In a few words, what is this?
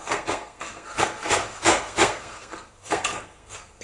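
spoon and pot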